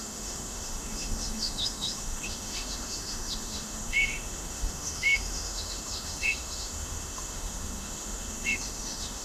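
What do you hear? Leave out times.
Birds singing in scattered bursts of quick, short falling notes, with a few sharper chirps later on, over a steady high-pitched hiss.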